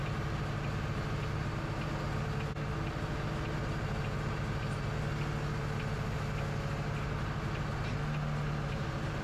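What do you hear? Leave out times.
Diesel engine of a Volvo FE 320 lorry running at a steady, even speed, with a couple of faint ticks.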